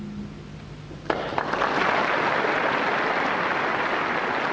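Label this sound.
applause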